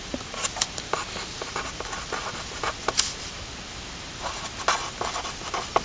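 Marker pen writing on paper: faint, short scratchy strokes and ticks as the words are written.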